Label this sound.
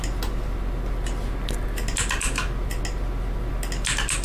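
computer keyboard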